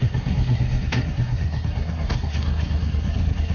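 A small engine idling steadily, with a couple of light knocks about one and two seconds in.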